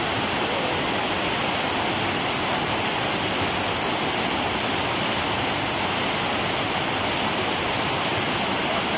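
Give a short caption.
A small cascading waterfall and the stream below it rushing over rocks and logs: a steady, unchanging wash of white-water noise.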